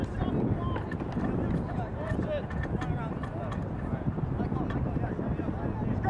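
Indistinct calling and shouting from several voices across an open rugby field, players and sideline spectators overlapping, over a steady low background rumble.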